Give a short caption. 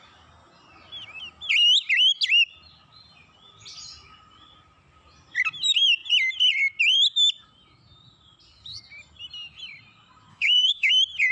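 Oriental magpie-robin singing.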